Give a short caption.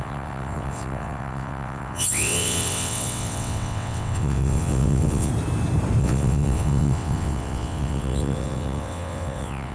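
Electric motor and propeller of an F5K RC sailplane starting suddenly at launch.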